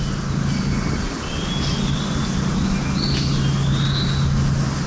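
Birds singing several short, sliding whistled phrases over a steady low hum.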